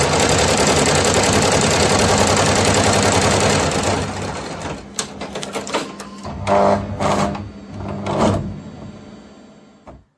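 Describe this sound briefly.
Multi-needle embroidery machine stitching at speed, a fast, steady mechanical clatter of needle strokes.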